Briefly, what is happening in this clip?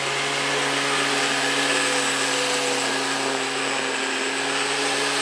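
Black & Decker corded electric string-trimmer mower running at full speed while cutting tall grass: a steady motor hum with a high whine, its pitch holding level with no bogging down.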